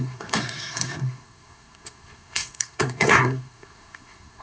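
Light clicks and rustles as a length of clear 0.45 mm nylon beading line is pulled out and handled, in two short clusters about half a second in and again around three seconds in.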